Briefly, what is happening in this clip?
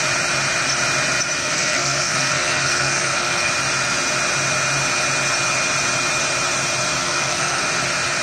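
Avid CNC router's spindle running with a steady high whine while its V-bit cuts pockets into a wooden block, a constant hiss of cutting under the tone.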